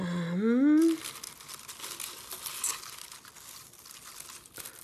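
A short rising hum from a woman's voice, then crinkling and rustling of crinkle-cut paper shred packing filler as hands dig through it and lift out a small drawstring pouch.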